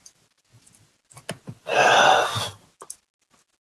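A man sighing: one breathy exhale of about a second near the middle of a near-silent stretch, with a few faint clicks around it.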